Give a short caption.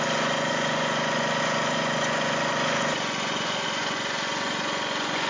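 Small outboard motor on an inflatable dinghy running steadily, with a hum whose pitch steps slightly a few times.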